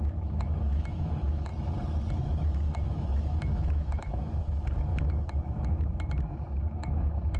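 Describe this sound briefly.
Steady, heavy low rumble of wind and riding vibration on a bicycle-mounted camera's microphone, with frequent light clicks scattered through it.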